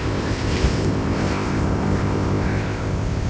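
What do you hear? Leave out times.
Wind blowing across the microphone over the steady wash of sea surf.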